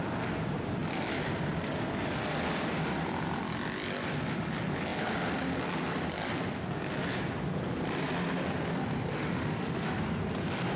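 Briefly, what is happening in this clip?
Several racing ATV (quad) engines running hard together, their revs rising and falling as riders accelerate and back off around the track, a dense continuous din in an indoor arena.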